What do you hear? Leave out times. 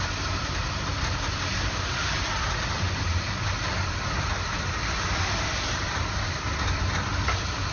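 Steady in-cabin noise of a vehicle driving at highway speed in heavy rain: a low engine and road rumble with the hiss of tyres on the wet pavement.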